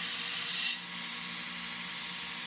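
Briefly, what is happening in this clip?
Shop-made belt sander running steadily with a steel lawnmower blade pressed against the belt to sharpen its edge: a constant motor hum under a gritty grinding hiss that swells in a few short bursts as the blade is worked.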